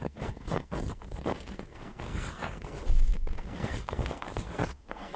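ASMR ear-cleaning sounds: close, irregular rubbing and scratching with crackly clicks, as an ear-cleaning tool is worked against the microphone. There is a loud low bump about three seconds in.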